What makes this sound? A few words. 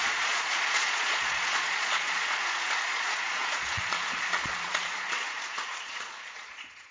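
applause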